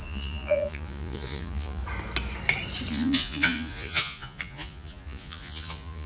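Metal spoons clinking against ceramic soup bowls and plates, a scatter of light clicks and short rings, over a steady low hum.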